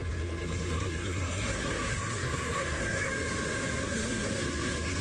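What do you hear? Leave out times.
A train passing close by on the tracks.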